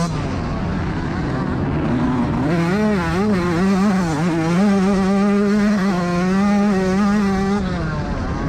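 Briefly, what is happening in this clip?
Yamaha YZ125 two-stroke single-cylinder engine revving hard on a motocross lap, its pitch rising and falling again and again. It drops off briefly several times where the throttle is chopped.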